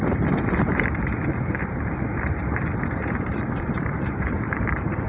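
Steady running noise of a moving vehicle, heard from on board.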